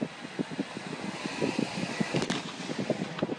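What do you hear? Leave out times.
Fireworks going off.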